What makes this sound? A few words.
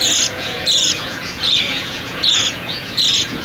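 budgie chick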